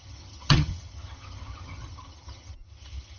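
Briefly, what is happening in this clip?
Tap water running in two short spells over diced potatoes in a plastic colander at a steel sink, with two sharp knocks.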